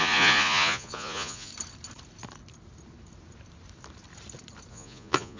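Footsteps over crusty, icy ground with light metallic jingling from the leashed dog. It opens with a loud rustling crunch about a second long, then scattered light clicks and jingles, with one sharper click a little past the middle.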